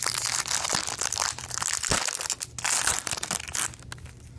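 Foil trading-card pack wrapper being torn open and crinkled, a dense crackling that stops about four seconds in.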